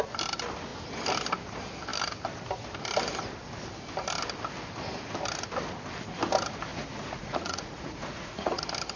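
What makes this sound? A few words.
ratchet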